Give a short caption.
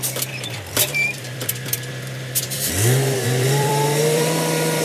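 Diesel dump truck backing up.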